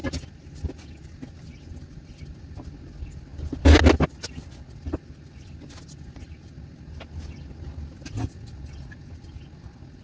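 Light handling sounds of a woodworking glue-up: scattered soft clicks and taps of a glue bottle and cedar pieces on the bench, with one loud short clatter about three and a half seconds in.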